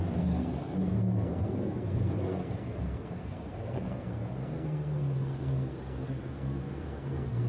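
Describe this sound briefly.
Longboard wheels rolling over a steel-plate bridge deck, a steady low rumble, over the rushing of river rapids below.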